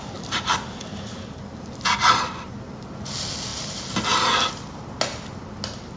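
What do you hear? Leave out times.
Knife slicing through grilled wild hog tenderloin on a bamboo cutting board.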